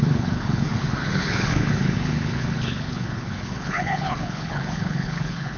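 A motorcycle engine passing close by and fading away, over a steady rumble of street traffic.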